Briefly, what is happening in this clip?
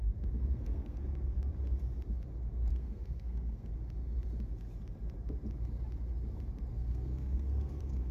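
Jeep driving over a snowy dirt trail, heard from inside the cab: a steady low rumble of engine and tyres.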